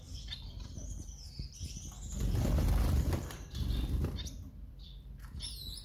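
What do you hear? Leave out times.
Gouldian finches in a wire cage fluttering about.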